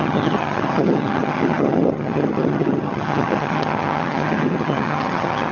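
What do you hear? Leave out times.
Wind buffeting the microphone.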